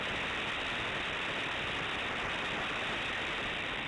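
Loud, steady rushing noise with no clear tone and a dull top end, picked up by a tiny low-quality camera riding along a toy race track with a Hot Wheels Boneshaker. It stops suddenly near the end.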